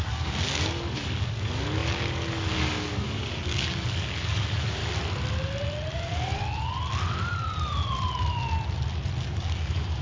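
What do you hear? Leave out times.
Demolition derby cars' engines running and revving, their pitch repeatedly swinging up and down, with several sharp crashes of cars colliding.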